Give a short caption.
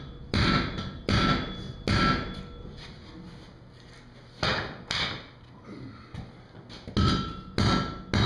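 Sledgehammer and hand-hammer blows on hot iron at a blacksmith's anvil, each with a short metallic ring.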